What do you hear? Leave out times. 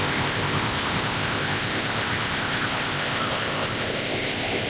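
Steady rushing of flowing water, growing gradually louder, with a thin steady high-pitched whine over it.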